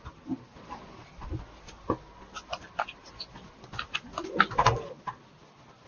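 Silicone spatula folding beaten egg into thick choux pastry dough in a pot: a run of wet, sticky squelches and clicks, busiest around four to five seconds in, then stopping about five seconds in.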